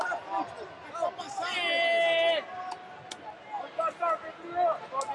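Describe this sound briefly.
Men's voices shouting from the sidelines of a jiu-jitsu match, with four long, drawn-out shouts held on one pitch and scattered crowd chatter between them.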